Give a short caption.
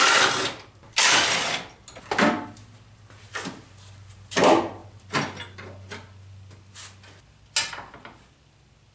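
Cordless power driver run in many short bursts.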